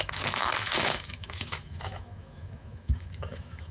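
Dry, papery onion skin crackling and tearing as it is peeled off by hand, close to the microphone. The crackling is dense for about the first two seconds, then thins to a few faint crackles.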